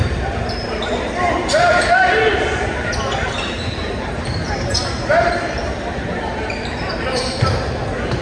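Basketball being dribbled on a hardwood gym floor, with bounces near the start and again near the end, echoing in the gym under the voices of players and spectators.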